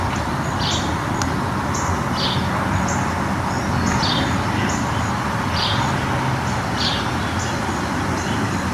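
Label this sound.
bird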